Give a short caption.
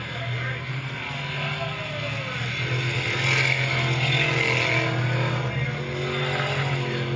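Stock car engines running laps on a short oval. The sound swells loudly as cars come by and fades as they go round the far end, several times over, with the pitch gliding as each car passes.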